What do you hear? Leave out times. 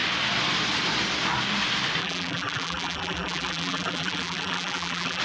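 Model trains running on a layout: a steady whir and rattle of small electric motors and metal wheels on the track, swelling a little now and then.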